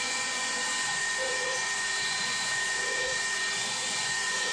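Bosch 1 HP trim router used as a CNC spindle, running at speed with a steady high-pitched whine over motor and fan hiss.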